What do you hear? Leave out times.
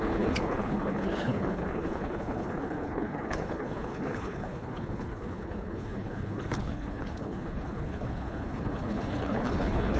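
Wind buffeting the microphone and fat tyres rolling on asphalt as a Nakto F6 electric fat bike rides along, with a few light clicks.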